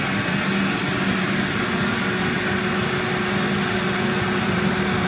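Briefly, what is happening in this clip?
Dust-free vacuum sander working over a plastered ceiling: a steady, loud rush of suction with a low hum, as the ceiling is lightly sanded before painting.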